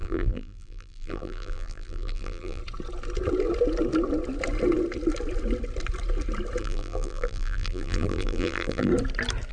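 Muffled underwater water noise through a submerged action camera: a steady low rumble with gurgling and scattered small clicks.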